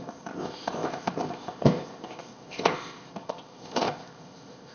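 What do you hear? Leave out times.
Hand screwdriver tightening motorcycle fairing bolts: irregular clicks and short scrapes as the bit seats in the bolt heads and turns.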